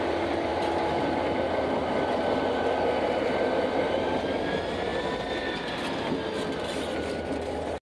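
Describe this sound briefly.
Diesel locomotive running, with a steady whine over the engine noise.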